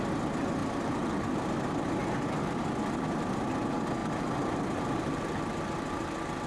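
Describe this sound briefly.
The ro-ro passenger ferry Suzuran's machinery running with a steady low rumble and several held hum tones as the ship manoeuvres slowly alongside the berth.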